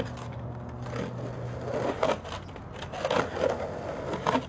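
Skateboard wheels rolling on concrete, with several sharp knocks and slaps of the board hitting the ramp and the ground as the rider lands. The loudest knock comes a little over two seconds in.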